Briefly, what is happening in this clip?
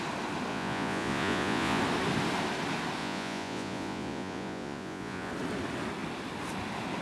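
Ocean surf washing onto a beach.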